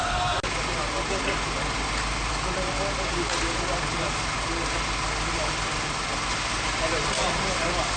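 A vehicle engine idling steadily, with faint, indistinct voices of people talking underneath and a few light clicks.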